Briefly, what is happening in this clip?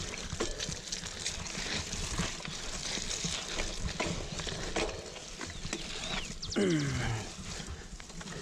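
Mountain bike rolling over a wet, rutted dirt track: continuous tyre and ground noise with frequent sharp clicks and knocks as the bike rattles over bumps.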